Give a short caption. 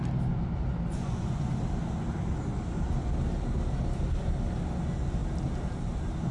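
Class 156 Sprinter diesel multiple unit heard from inside the passenger saloon while running.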